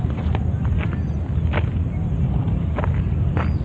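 Footsteps in flip-flops crunching on gravel, irregular steps about every half second to a second, over a steady low rumble.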